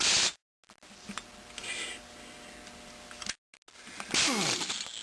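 Impact wrench hammering in two bursts: a short one at the start and a longer one about four seconds in whose pitch falls as the motor winds down. It is drawing a crankshaft bushing into the crankcase of a 1937 Maytag twin.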